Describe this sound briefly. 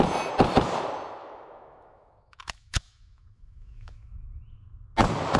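Rapid strings of 9mm pistol fire from a ported CZ Shadow 2 Compact.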